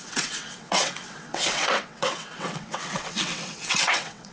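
Cards and paper packaging being handled in a cardboard box: about five short rustles and taps, the loudest about two seconds in.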